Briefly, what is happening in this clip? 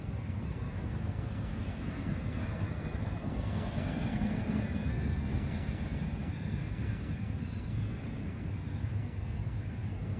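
Double-stack container well cars of a CSX intermodal freight train rolling past, a steady rumble of steel wheels on rail.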